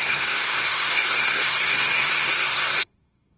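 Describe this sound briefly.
Electric angle grinder cutting through a small metal pin with its cut-off disc, running steadily.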